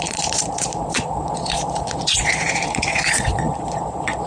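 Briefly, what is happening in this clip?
Glossy blue glitter slime with sequins being stretched, pressed and folded by hand: sticky clicks, pops and crackles at irregular moments.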